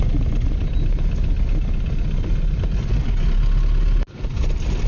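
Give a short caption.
Engine and road noise of a moving passenger vehicle heard from inside its cabin.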